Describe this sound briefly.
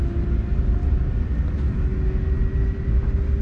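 Suburban electric train in motion, heard from inside the carriage: a steady low rumble of the wheels and running gear. Over it, a faint electric motor whine rises slowly in pitch as the train gathers speed, with occasional sharp clicks.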